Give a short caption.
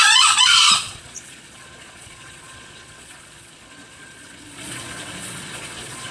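Green junglefowl cock crowing.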